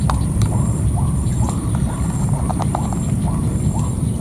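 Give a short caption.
Wildlife calling.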